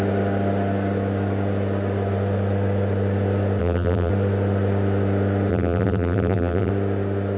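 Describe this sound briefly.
Steady drone of a jump plane's engines and propellers heard from inside the cabin, a low hum with a constant pitch.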